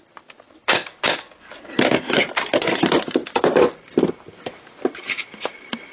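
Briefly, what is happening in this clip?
Airsoft electric gun (AEG) firing through a chronograph: five short bursts.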